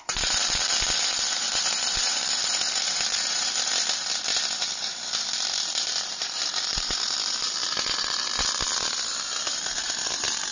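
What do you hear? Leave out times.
Kemppi MIG welding arc crackling steadily as an automated torch lays a circumferential weld around a rotating tube.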